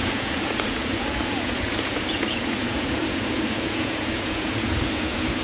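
Steady, high-pitched chirring of insects in the field, unbroken throughout.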